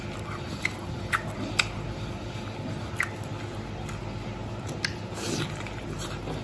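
Close chewing and biting into a crispy fried chicken leg glazed in sweet sauce, with scattered sharp crunches, the loudest about one and a half seconds in, over a steady low hum.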